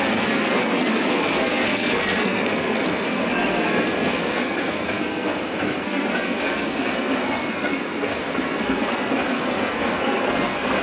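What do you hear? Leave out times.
Passenger train coaches rolling past over station pointwork.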